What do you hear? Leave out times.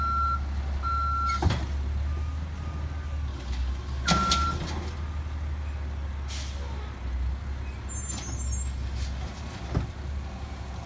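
Diesel automated side-loader garbage truck at work.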